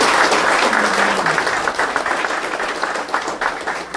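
A small audience applauding, the clapping thinning out and fading away towards the end.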